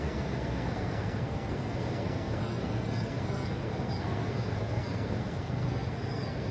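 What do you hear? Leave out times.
Sea waves washing steadily, an even rushing noise with a low rumble underneath.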